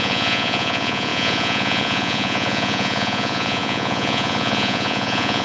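Stationary single-cylinder diesel engine running steadily with a fast, even beat, driving a belt-driven circular saw that is ripping acacia wood.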